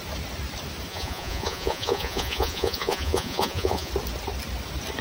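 Red fox eating egg from a plate: faint quick wet licking and chewing smacks, several a second, in an irregular run.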